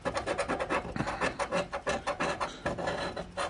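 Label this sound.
scratch ticket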